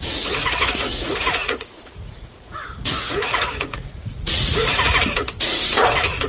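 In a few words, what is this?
paint sprayer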